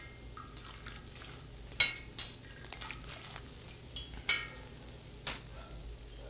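A metal spoon clinks and scrapes against a pot of frying oil as a battered corn dog is lifted out, with a steady sizzle of hot oil underneath. There are about five sharp clinks.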